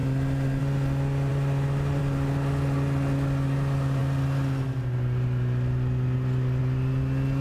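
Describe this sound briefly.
Snowmobile engine running under way, heard from on board.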